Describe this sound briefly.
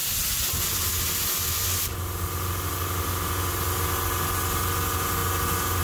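Handheld plasma cutter cutting 10 mm steel plate freehand: a loud steady hiss.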